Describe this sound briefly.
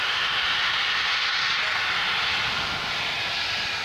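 Airbus A321neo's turbofan engines running at taxi power: a steady rushing whine that fades gradually as the jet rolls past.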